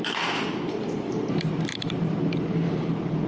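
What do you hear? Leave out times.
Tool being fitted by hand into a CNC router spindle.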